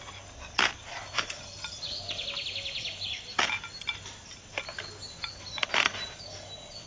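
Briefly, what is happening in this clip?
Vegetables, eggplant and ridge gourd, being cut by hand with a small knife, the pieces dropped into a steel bowl of water, giving scattered sharp clicks and knocks. Birds chirp in the background.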